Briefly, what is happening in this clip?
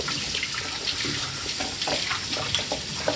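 Glue slime being stirred in a ceramic bowl.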